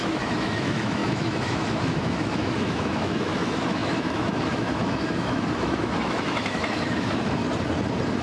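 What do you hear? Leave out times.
Double-stack intermodal container train rolling past at speed: a steady loud rumble and clatter of the well cars' wheels on the rails.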